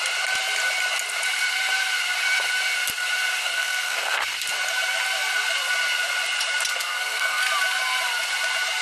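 A few light clicks and taps of hands working a wiring harness and rubber grommet through a hole in the car body, over a steady high-pitched whine.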